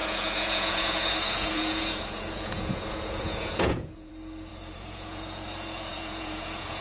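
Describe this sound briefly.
1988 Ford Mustang LX's 2.3-litre four-cylinder engine idling steadily under the open hood, with a steady whine over the idle.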